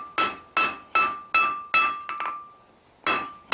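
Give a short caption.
Hand hammer striking a red-hot bar of half-inch square mild steel on an anvil, chamfering its edges.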